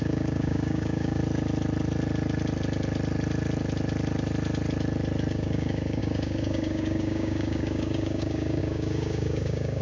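Pit bike's small single-cylinder engine idling steadily, its pitch creeping up slightly in the second half. A brief hiss comes near the end.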